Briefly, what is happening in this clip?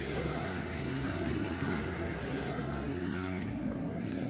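Four-stroke 250cc motocross bike engines revving up and down, several overlapping.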